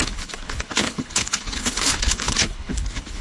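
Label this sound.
tapping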